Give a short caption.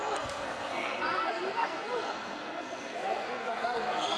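Sounds of a basketball game in a large hall: the ball bouncing on the court, with voices calling out over it and the hall's echo.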